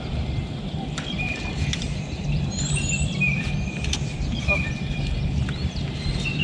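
Songbirds calling from the shore, one short high phrase repeated every few seconds among other chirps, over a steady low hum and a few sharp clicks.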